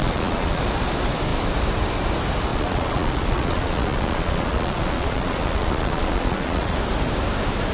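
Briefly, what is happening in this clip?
Cicadas buzzing in one steady, unbroken high-pitched drone with a fine fast pulse.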